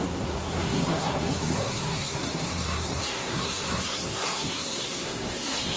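Pressure washer running: a steady motor drone under the hiss of the high-pressure water jet. The drone weakens about halfway through while the spray hiss carries on.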